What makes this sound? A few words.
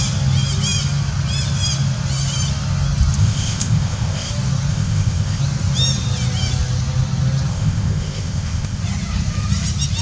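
animal chirps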